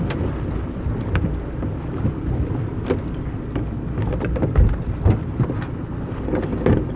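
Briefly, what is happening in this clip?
Steady low rumble of a fishing boat on open ocean with wind on the microphone, broken by scattered short knocks and clicks.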